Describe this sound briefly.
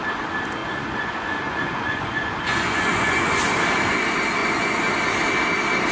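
Class 66 diesel locomotive, with its EMD two-stroke V12 engine, moving slowly along the platform. The engine runs steadily under rail noise and a thin, steady high squeal.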